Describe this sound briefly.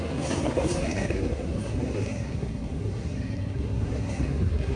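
Double-stack intermodal freight cars rolling past: a steady rumble of steel wheels on rail.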